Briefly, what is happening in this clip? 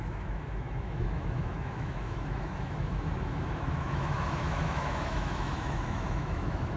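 Car driving at road speed, heard from inside the cabin: a steady low rumble of engine and tyres on the road.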